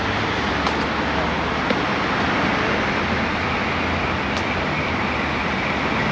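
Steady rush of road traffic passing along a busy city street, with a faint high whine coming in about halfway through.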